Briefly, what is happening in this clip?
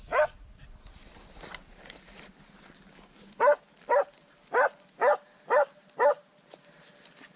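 Norwegian elkhound barking steadily at a wild boar it is holding at bay.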